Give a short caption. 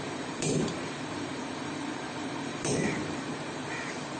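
Hand hammer striking red-hot steel on a block anvil: a claw hammer head being forged into an axe.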